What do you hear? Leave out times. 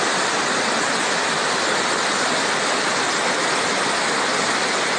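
Fast, shallow river rapids rushing over rocks: a steady, unbroken wash of white water.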